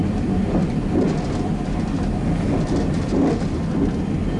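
Steady low rumble of a streetcar's interior.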